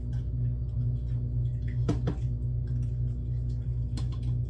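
A few scattered clicks and taps of a small spoon against a spice jar as ground ginger is spooned out, over a steady low hum.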